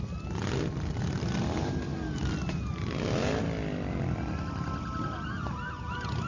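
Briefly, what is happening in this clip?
A column of Harley-Davidson motorcycles riding past, their engines a steady deep rumble.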